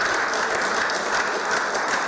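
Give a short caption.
Audience applauding.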